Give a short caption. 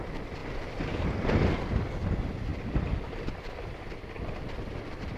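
Wind buffeting an external microphone on a moving motorcycle, over the low rumble of the bike underway.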